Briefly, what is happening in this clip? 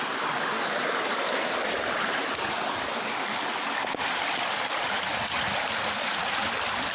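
Hill stream rushing over rock slabs and down a small cascade into a pool.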